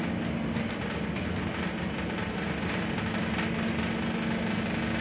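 Scania articulated city bus heard from inside the passenger cabin: a steady engine hum with a constant droning tone over a low rumble.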